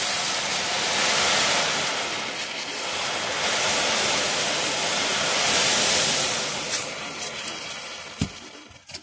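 Caustic soda granules poured into just-boiled water in a metal tin, hissing and fizzing as they dissolve and the hot bath froths up. The hiss fades away over the last few seconds, with a single knock near the end.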